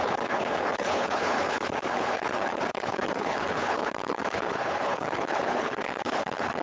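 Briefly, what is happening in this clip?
Steady loud rushing noise of wind and a ship's engine on an open deck at sea, with a constant crackle of wind buffeting the microphone and a faint engine hum running under it.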